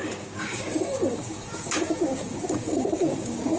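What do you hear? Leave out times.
A flock of Moradabadi bhure pigeons cooing, one warbling coo after another.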